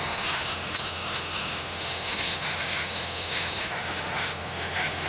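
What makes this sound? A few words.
compressed air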